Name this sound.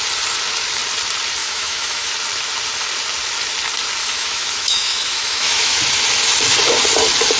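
frying meat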